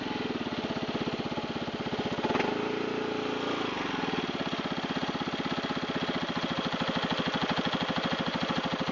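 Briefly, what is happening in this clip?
Motorcycle engine running as the bike rides off at low speed, its note rising and falling several times with the throttle.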